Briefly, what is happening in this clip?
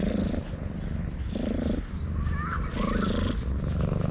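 Tabby stray cat purring loudly and steadily while being stroked.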